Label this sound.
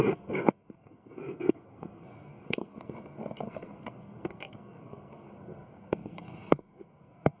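rustling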